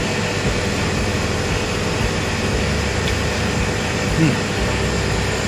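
Steady hiss with a low hum from air conditioning in a dining room, unchanging throughout. A short hummed "mm" of approval comes about four seconds in.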